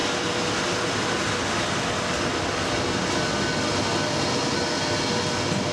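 Steady hum and whir of an EP20 electric locomotive's running onboard equipment, heard inside its machine-room corridor, with a constant tone in the hum.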